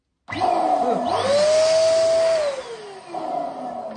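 Electric balloon pump running as it inflates a latex balloon on its nozzle. The motor starts about half a second in, its whine rises and holds, then cuts off after about two seconds and winds down with a falling whine.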